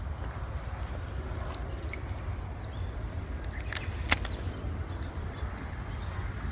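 Low rumble of wind on a phone microphone, with two sharp clicks in quick succession about halfway through.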